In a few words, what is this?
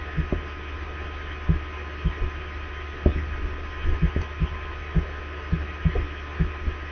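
thumps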